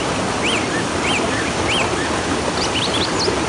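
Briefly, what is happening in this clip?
A river flowing steadily, with many small birds chirping over it in short, quick calls.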